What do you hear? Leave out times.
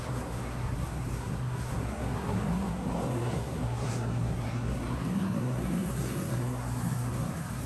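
Road traffic: motor vehicle engines running steadily at the roadside, with their pitch shifting now and then as vehicles idle and move, and voices in the background.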